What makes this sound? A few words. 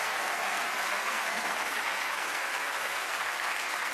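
audience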